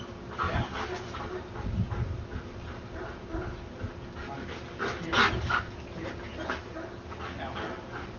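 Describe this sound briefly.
A Belgian Malinois panting in quick, irregular short breaths, with some whimpering.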